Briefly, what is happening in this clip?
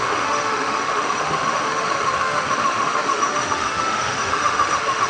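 ECOVACS DEEBOT N20 PRO PLUS robot vacuum running its suction fan in a noise test of its suction levels: a steady whirring hum with a thin, high, steady whine above it.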